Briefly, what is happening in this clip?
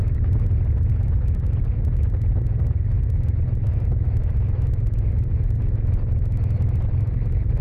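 Steady low rumble of wind buffeting and road noise from a camera riding along a highway at speed, with a faint steady hum underneath.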